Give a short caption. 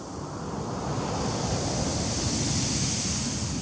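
Wind gusting over desert sand, with a low rumble under a high hiss of blowing sand grains.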